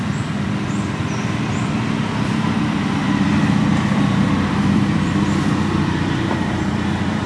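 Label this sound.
vehicle engine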